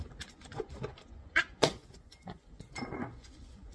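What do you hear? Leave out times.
Inflated rubber balloon being handled, with hands and a wooden skewer rubbing and tapping its skin. Soft, scattered taps and rubbing sounds, a few sharper than the rest, and no pop.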